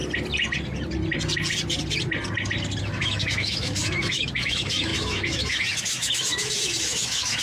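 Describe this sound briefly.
Many small caged birds, budgerigars and finches among them, chirping and twittering rapidly and without pause over a low steady background rumble.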